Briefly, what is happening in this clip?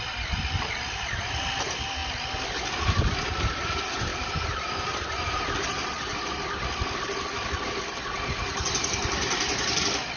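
Small electric appliances running off a truck bed's 400-watt power inverter: a steady, slightly wavering motor whine.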